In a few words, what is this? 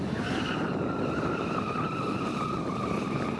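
motorcycle tyre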